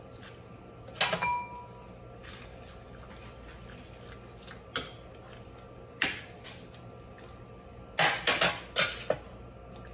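Spoons knocking against a metal soup pot during stirring: a few single clinks, one with a short ring, then a quick run of four or five taps about eight and a half seconds in, over a low steady hum.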